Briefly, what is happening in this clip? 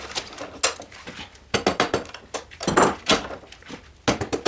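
Hand tools and metal parts clicking and clinking during motorcycle reassembly.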